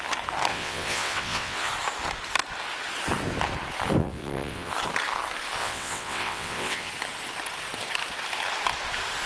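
Hockey skate blades scraping and carving on rink ice, with sharp clacks of sticks and puck, heard up close from a player-worn camera. Near the end a steady horn chord of several tones comes in: a goal horn.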